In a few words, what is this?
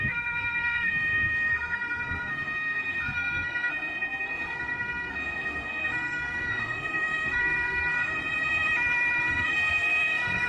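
siren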